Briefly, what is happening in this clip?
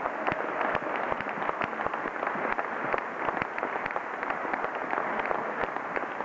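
Audience applauding.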